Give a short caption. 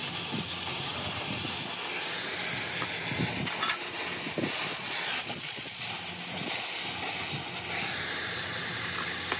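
Gas torch flame hissing steadily as it heats a joint in steel tricycle-frame tubing.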